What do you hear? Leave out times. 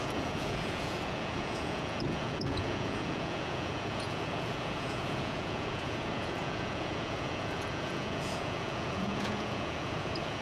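Interior running noise of an R68 subway car slowing through a station to a stop, a steady rumble from the wheels on the rails.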